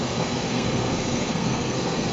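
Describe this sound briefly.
Adhesive tape coating line running: a steady, even mechanical din with a faint continuous high whine over it.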